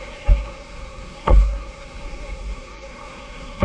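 Electric motors of radio-controlled scale crawler trucks whining faintly and wavering in pitch as they drive on a rough trail. Three sharp knocks with a low thud cut in, about half a second in, one and a half seconds in (the loudest), and near the end, as the truck carrying the camera jolts over the ground.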